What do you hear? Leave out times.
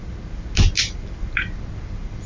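Scattered small clicks and taps of phone parts and tools being handled on a silicone repair mat.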